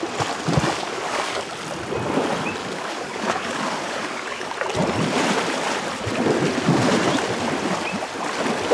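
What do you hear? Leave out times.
Asian elephants bathing in a river: water sloshing and splashing in irregular surges.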